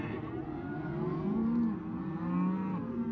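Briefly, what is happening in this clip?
A herd of cattle bawling, many overlapping moos without a break: freshly weaned calves and their mothers calling for each other across a fence line, a sign of weaning stress.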